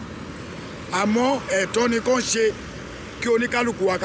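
A man talking in short phrases, with pauses between them filled by a steady background hum.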